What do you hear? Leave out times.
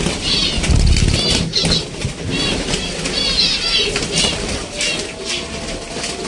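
Finches in an aviary chirping, short high calls repeated throughout.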